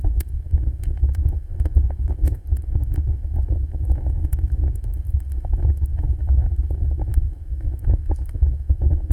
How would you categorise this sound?
Sound effects > Natural elements and explosions